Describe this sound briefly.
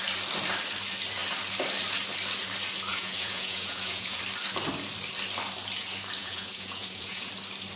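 Chicken nuggets deep-frying in hot oil in a kadai.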